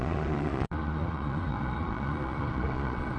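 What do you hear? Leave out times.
Metro train rumbling in the tunnel beside the platform: a steady low rumble with faint whining tones.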